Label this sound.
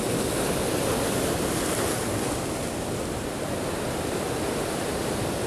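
surf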